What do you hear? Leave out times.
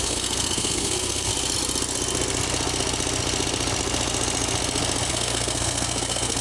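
Motor rickshaw's engine running steadily under way, with wind buffeting the microphone of the riders in the open back.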